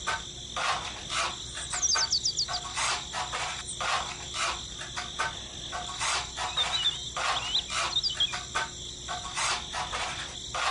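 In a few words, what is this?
trowel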